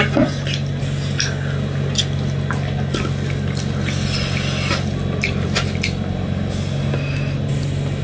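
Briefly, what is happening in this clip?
Rice and fish curry being mixed by hand on a steel plate: soft wet squishing with scattered clicks and taps.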